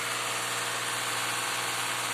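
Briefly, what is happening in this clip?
Diesel engine of an Aquarius concrete pump running just after starting.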